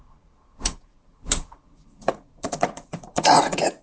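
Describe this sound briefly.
Computer keyboard keys clicking as a name is typed. A few single keystrokes come first.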